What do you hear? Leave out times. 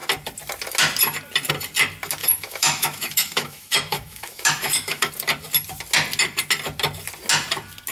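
Hand ratchet wrench clicking in quick runs as the mounting nuts of an air brake chamber are unscrewed.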